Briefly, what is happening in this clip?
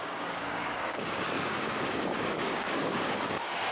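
Street traffic.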